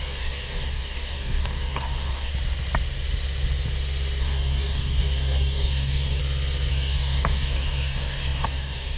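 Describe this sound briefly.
CAT 289D compact track loader's diesel engine idling steadily, with a few sharp clicks over it.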